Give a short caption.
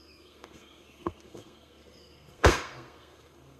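Axe chopping into a wooden log.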